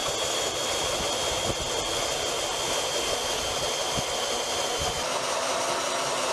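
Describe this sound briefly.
Power drill with a Forstner bit boring into a wooden slat countertop.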